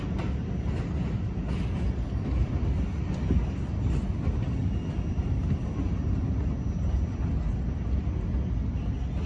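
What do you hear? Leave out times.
Subway work train of flat cars passing close by: a steady low rumble of steel wheels on the rails, with a few sharp clacks over the rail joints.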